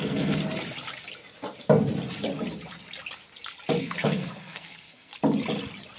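Paddle plunging into river water beside a wooden boat: four splashing strokes about one and a half to two seconds apart, each trailing off in sloshing.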